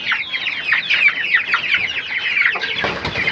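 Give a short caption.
Caged chickens: many young birds peeping constantly and shrilly, with a few longer, lower calls from hens now and then.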